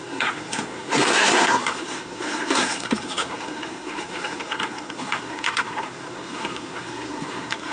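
A metal-cased power supply and its plastic mains cover being handled on a workbench: a louder scrape about one and a half seconds in as the unit is turned on its side, then light clicks, taps and rubbing as the cover is fitted and an Allen key set to its screws.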